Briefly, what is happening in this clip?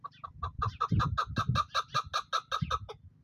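Chukar partridge calling.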